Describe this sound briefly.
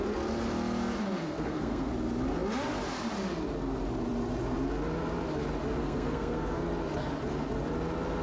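Homemade V12 race engine running in the car, revved up and down over and over in throttle blips.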